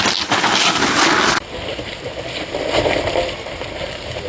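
Mountain bike rolling past close by, its tyres crunching and crackling over dry leaves, dirt and rocks with rattling clicks. The sound cuts off abruptly after about a second and a half, leaving only faint background.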